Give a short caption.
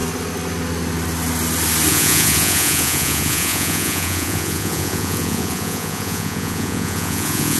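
Shark NZ850UKT corded upright vacuum cleaner running in carpet low-pile mode, its motor humming steadily under a rushing hiss of suction that swells and fades several times as it is worked across the floor.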